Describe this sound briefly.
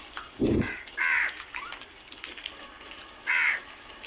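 A flock of house crows cawing.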